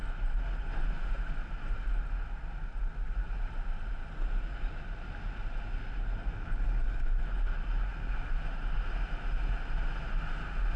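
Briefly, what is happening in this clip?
Steady wind buffeting on the microphone over the running noise of a vehicle on the move.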